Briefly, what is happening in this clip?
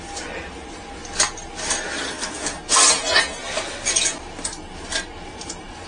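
Scattered small clicks and rubbing from hands working a drain-fishing cable and tools.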